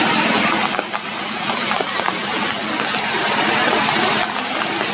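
Steady rain falling on forest leaves: a constant hiss dotted with many sharp drip ticks.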